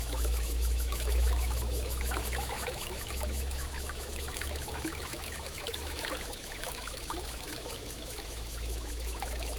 Xipu Rd., Guanshan Township - Near the railway level crossing
The sound of water, Traffic Sound, Near the railway level crossing, Train traveling through
Guanshan Township, Taitung County, Taiwan, September 2014